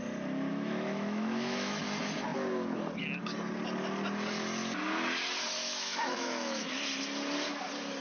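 The 5.7-litre LS1 V8 of a twin-turbo C5 Corvette pulls under throttle, its revs rising and falling several times. Over the engine, the rear-mounted turbos whistle, climbing steeply in pitch as they spool up.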